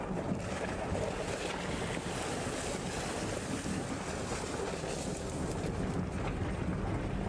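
Wind buffeting the microphone: a steady, rough rushing noise with no pauses.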